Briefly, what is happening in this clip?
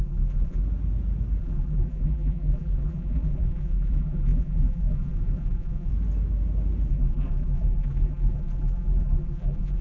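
Steady low rumble of a car ferry's engines and hull, heard aboard while the ship is under way.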